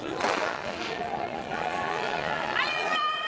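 The start of a women's 100 m hurdles heat: the starting gun goes off about half a second in as a short sharp burst with an echo, then spectators' voices follow. Near the end comes one long, high-pitched shout from the crowd.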